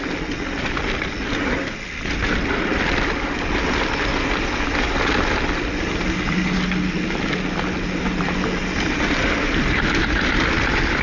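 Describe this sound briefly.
Mountain bike rolling down a dirt trail: steady tyre noise over dirt and gravel with a low rumble and scattered small clicks and rattles.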